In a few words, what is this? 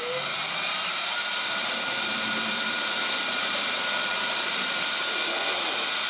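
CNC router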